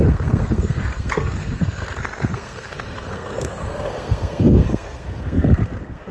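A 1:16-scale remote-control truck driving, its small coreless electric motors whining up and down under low rumble and repeated thumps; the loudest thump comes about four and a half seconds in.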